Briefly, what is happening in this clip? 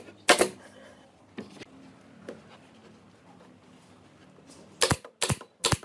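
Pneumatic nail gun firing nails into pallet-wood boards.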